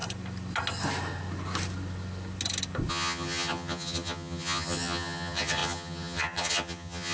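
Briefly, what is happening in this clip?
Metal wrench clicking and clinking against the serpentine belt tensioner as it is fitted and worked. The sharp clicks are scattered.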